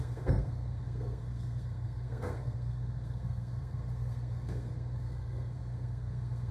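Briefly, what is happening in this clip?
Hand sanding with 320-grit sandpaper.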